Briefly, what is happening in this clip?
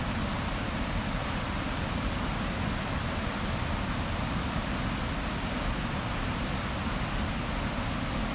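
Waterfall rushing in a steady, unbroken roar of falling water.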